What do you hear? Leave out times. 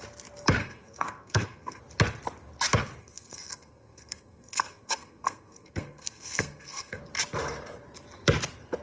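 A basketball bouncing on a concrete driveway as it is dribbled.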